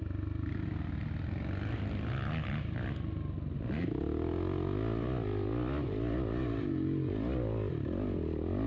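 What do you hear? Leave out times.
Yamaha dirt bike engine revving up and down with the throttle as it is ridden hard over rough trail, heard close from a bike-mounted camera.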